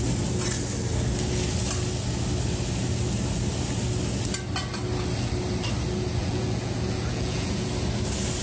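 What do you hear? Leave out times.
Food frying and sizzling on a steel teppanyaki griddle.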